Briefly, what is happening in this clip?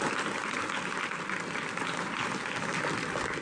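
An audience applauding.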